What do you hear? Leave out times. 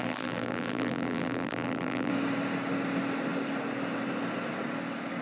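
Diesel engine of a rail work train's track maintenance machine running steadily as it moves away along the track, its drone slowly fading.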